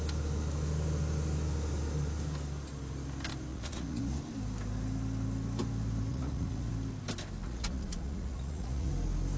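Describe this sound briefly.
Case IH Puma 155 tractor's six-cylinder diesel running steadily under ploughing load, heard from inside the cab.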